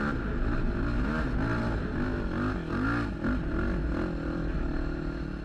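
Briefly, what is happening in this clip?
Sport quad ATV engine running hard, revving up and easing off over and over as the throttle is worked, with several long climbing revs.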